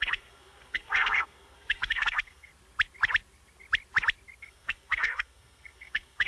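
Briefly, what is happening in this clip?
Quail calling.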